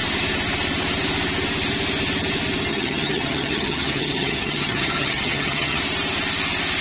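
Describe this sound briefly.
A sawmill band saw runs steadily at a constant pitch while its very sharp blade rips a sengon log lengthwise.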